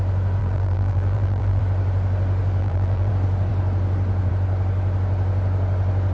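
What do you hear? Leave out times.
Narrowboat diesel engine running steadily, a loud low drone with an even, slightly pulsing beat.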